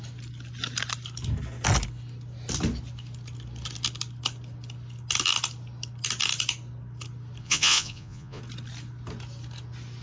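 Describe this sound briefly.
Scattered plastic clicks and knocks of Beyblade tops being handled.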